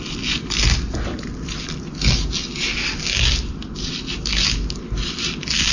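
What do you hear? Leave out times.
A filleting knife working through a graphic tuskfish on a plastic cutting board: a long run of short, irregular scraping, crunching and tearing strokes as the blade cuts through the scaly skin and flesh and along the bones.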